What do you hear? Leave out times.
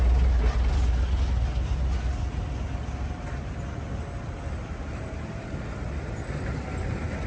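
Road traffic with heavy vehicles: a deep engine rumble over tyre and road noise, swelling as trucks or buses pass several times.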